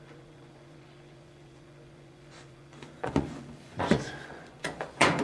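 Refrigerator compressor humming steadily while running under load, drawing about 91 watts. About halfway through, a series of sharp knocks and clatters from handling takes over as the loudest sound.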